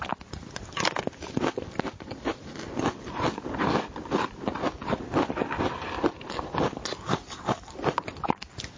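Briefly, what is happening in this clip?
Close-miked biting and crunching of shaved ice heavily coated in purple sweet potato powder, a dense run of crisp crunches and chewing.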